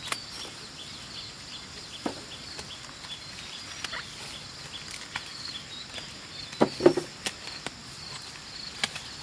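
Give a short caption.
Insects chirping steadily in a high, pulsing trill, with scattered clicks and rustles and a few dull thuds.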